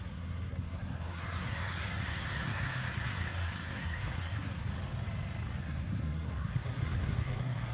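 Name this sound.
ATV engine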